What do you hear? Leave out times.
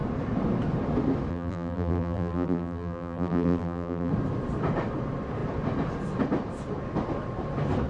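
Nankai 6000 series electric train running, heard from its leading motor car.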